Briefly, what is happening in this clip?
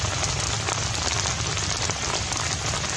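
Steady rain falling, an even patter of drops with no pauses.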